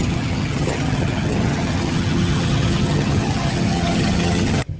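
A car and a Citroën van driving slowly past close by on cobbles, their engines running low under steady street noise. The sound cuts off suddenly near the end.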